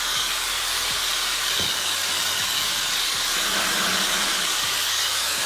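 Dyson Supersonic hair dryer blowing steadily, drying hair spray on a nylon wig cap.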